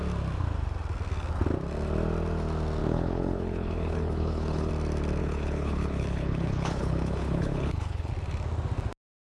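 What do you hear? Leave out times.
Motorcycle engine running as it is ridden at low speed, with a heavy low rumble and noise on the microphone.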